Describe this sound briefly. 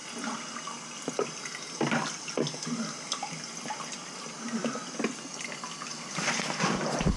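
Water spraying from a handheld shower head onto a tiled shower floor and splashing around the drain, a steady hiss with scattered drips and splashes; the shower is being run as a leak test of the new shower pan.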